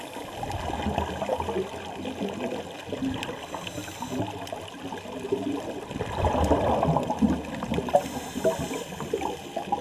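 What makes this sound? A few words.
scuba bubbles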